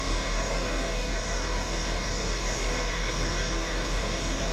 Soundscapes > Urban
hoisting and turning postboat foula harbour
postboat from the island of Foula is hoisted on land
harbour, hoisting, mechanical